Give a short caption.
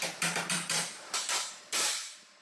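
Hand tools working on a car's bare steel front-end structure.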